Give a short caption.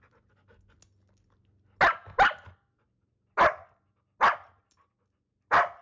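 A dog barking.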